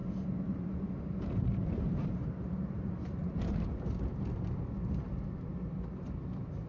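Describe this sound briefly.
Car engine and road noise heard from inside the cabin while driving.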